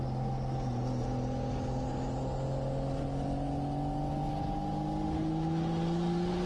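12-valve Cummins diesel heard from inside the cab, pulling under load with its revs climbing steadily and a high turbo whistle rising along with it. Near the end the revs drop sharply as the automatic transmission upshifts; its line pressure has been raised to firm up shifts that the owner blames on worn overdrive clutches.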